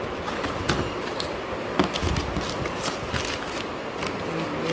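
Cardboard shoe box being opened and handled, the lid coming off and tissue-paper wrapping rustled, with scattered taps and knocks, the loudest about two seconds in.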